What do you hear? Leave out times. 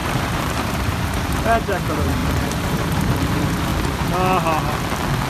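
Heavy rain pouring steadily, pattering on the ground and drumming on corrugated metal roof sheets.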